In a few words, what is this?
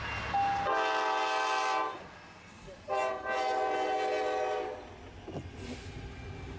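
train horn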